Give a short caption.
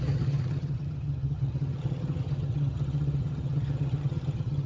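Small motorcycle engine of a sidecar tricycle running under way, heard from right beside it in the sidecar, with a fast, even firing pulse.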